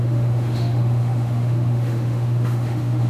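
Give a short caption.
Fork clinking rapidly against a ceramic plate while raw eggs are beaten.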